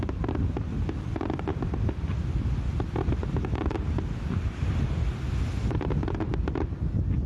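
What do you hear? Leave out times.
Wind buffeting the microphone in a steady low rumble, with many short, sudden pops from distant fireworks bursting.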